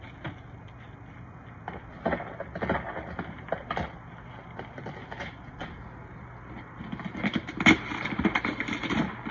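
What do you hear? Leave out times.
Husky working at a cardboard box with kibble inside, nosing, pushing and tearing at it: two spells of rustling cardboard with sharp knocks and scrapes.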